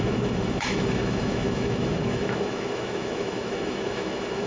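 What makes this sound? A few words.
flat iron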